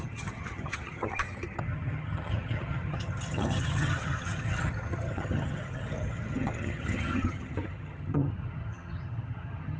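Water poured from a plastic bucket into a clay water pot, splashing and filling it for about five seconds, with a few clicks before the pour and a single knock after it.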